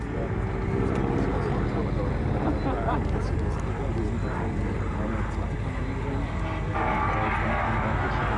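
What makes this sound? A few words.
propeller aircraft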